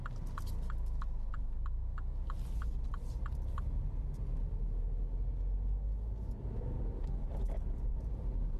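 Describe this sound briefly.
Inside a MINI hatchback's cabin.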